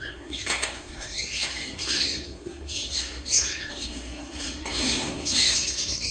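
Caged parrots in an aviary chattering and squawking in irregular, overlapping bursts.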